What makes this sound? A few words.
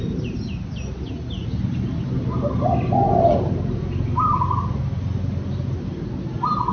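dove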